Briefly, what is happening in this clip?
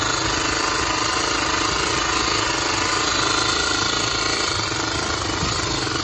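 Dirt bike engine running steadily.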